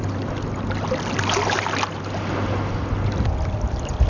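River water lapping and splashing against rocks at the bank, with a brief louder splash about one and a half seconds in and a low steady hum underneath for the first two seconds.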